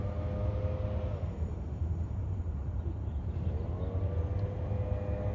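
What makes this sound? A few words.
train horn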